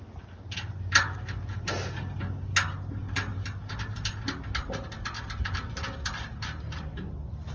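Irregular metal clicks and taps as the parts of a black steel BBQ pit are handled and fastened together, with a steady low hum underneath.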